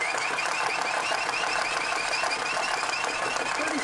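Small hand-crank generator cranked flat out, putting out over 800 volts AC. It makes a steady high whine that wobbles slightly with each turn of the handle, then stops abruptly at the end.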